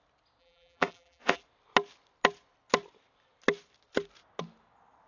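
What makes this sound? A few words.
axe splitting log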